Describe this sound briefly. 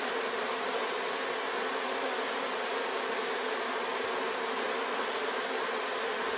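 Honeybees of a newly hived swarm buzzing at the hive entrance: a dense, steady hum of many wings.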